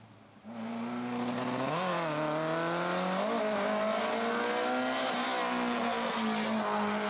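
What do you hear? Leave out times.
Race car engine revving hard and dropping off again and again as it accelerates and brakes between slalom cones.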